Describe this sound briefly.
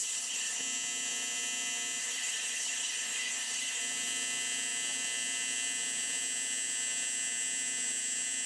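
AC TIG welding arc on aluminum from an inverter TIG machine, at about 148 amps under foot-pedal control: a steady buzzing hum with many evenly spaced tones and a high hiss.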